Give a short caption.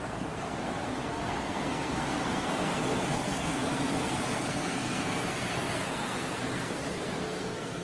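A PKP EP09 electric locomotive running light past at speed.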